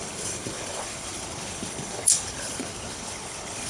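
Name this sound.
room tone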